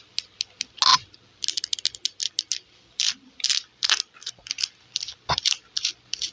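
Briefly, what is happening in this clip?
Long polished fingernails tapping and scratching on a microphone's metal mesh grille, right on the mic: a run of light, quick clicks and short scrapes.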